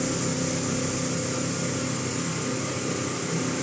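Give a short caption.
Toilet-roll and kitchen-towel paper rewinding line running: a loud, steady machine hum with several low tones under a bright hiss.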